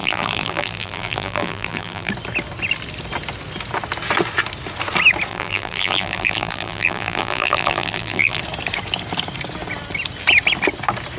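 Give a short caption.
Ducklings peeping in short, high calls.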